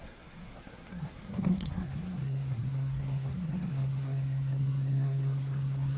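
Electric bow-mounted trolling motor coming on after a short knock about two seconds in, then running with a steady low hum.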